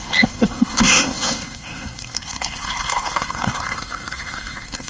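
Liquid poured from a steel vacuum flask into a metal cup, trickling steadily for a few seconds. Before the pour come a few short squeaks and clicks as the flask's stopper is opened.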